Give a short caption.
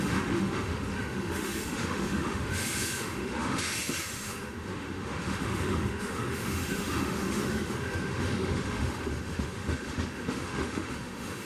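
Coal train's open-top cars rolling by steadily: a continuous rumble and clatter of steel wheels on the rails. High-pitched wheel squeal rises several times over it.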